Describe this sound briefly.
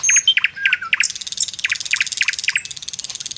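Forest birds chirping and calling: many short high chirps and quick downward-sweeping notes.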